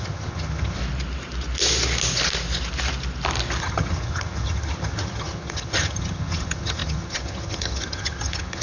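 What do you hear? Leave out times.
Sticky slime being kneaded and pressed by hand, giving small crackles and clicks throughout.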